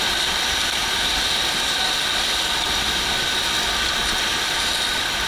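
Steady rushing of a fast, choppy river around an inflatable raft, with a low rumble underneath.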